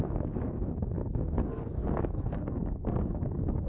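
Wind buffeting the microphone: a steady, heavy low rumble of noise.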